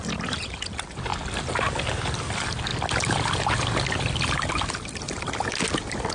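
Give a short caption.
Large fish thrashing in a shallow pool of muddy water, with irregular faint splashes, sloshing and trickling.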